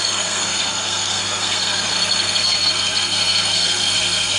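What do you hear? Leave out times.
Metal lathe boring out the inside of a spinning workpiece.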